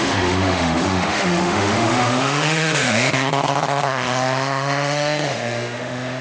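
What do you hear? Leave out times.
Rally car engine working hard, its revs climbing and falling again and again with gear changes and braking, in a few separate passes.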